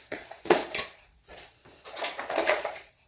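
Rustling and handling of a diamond-painting kit's cardboard box and plastic packaging as it is unpacked, with a couple of sharp knocks about a second in.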